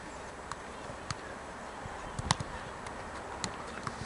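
A ball being juggled: a handful of short, soft thuds as it is struck by foot, thigh or head, roughly one touch a second, the loudest about halfway through.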